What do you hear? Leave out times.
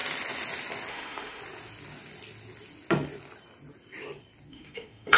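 Cornflour-and-water slurry sizzling as it is poured into a hot non-stick pan of frying vegetables.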